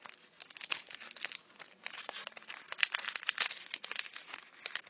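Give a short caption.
A Pokémon trading-card booster pack's metallic plastic wrapper crinkling and tearing as it is opened by hand, in a continuous run of uneven crackles.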